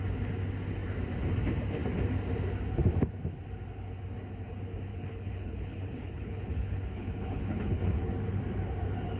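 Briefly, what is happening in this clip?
Toei 5500-series train running at speed, heard from inside the car: a steady rumble of wheels on rail with rain crackling on the car body.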